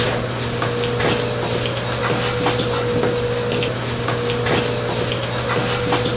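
Footsteps on a hard floor, as light irregular clicks about one or two a second, over a steady low hum and a faint steady whine that stops near the end.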